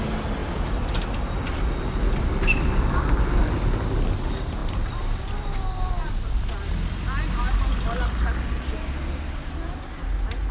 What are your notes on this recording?
soundmap: cologne/ nrw, strassenecke morgens, fahrzeuge, kinderwagen, fahrräder, kinder und mütter, project: social ambiences/ listen to the people - in & outdoor nearfield recordings